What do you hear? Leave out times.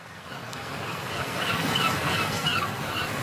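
Birds calling over a steady wash of surf, fading in.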